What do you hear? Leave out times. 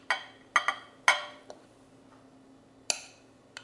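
Metal spoon clinking against a glass food container while cooked rice is scooped onto a plate.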